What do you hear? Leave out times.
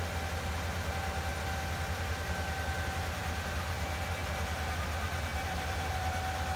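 Cat wheel loader's diesel engine idling steadily.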